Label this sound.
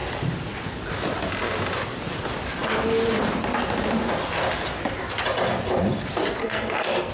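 equipment handling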